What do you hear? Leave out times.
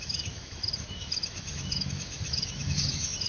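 Tropical forest insect chorus.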